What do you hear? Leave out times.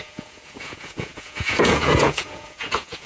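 Knife blade slicing through packing tape along the seam of a cardboard box, with short scratchy scrapes and small taps at uneven intervals.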